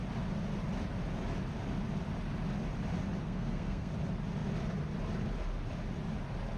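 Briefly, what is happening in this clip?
Volkswagen Jetta engine and tyre and road noise heard from inside the cabin while cruising, a steady loud drone whose engine note steps in pitch a few times.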